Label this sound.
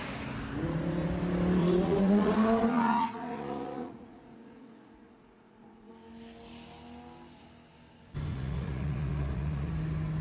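car engine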